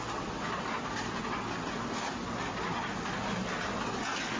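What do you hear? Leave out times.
Aluminum dross processing machinery running.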